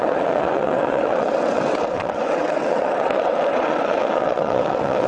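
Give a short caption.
Skateboard wheels rolling fast over street asphalt: a steady, loud rolling noise with no let-up.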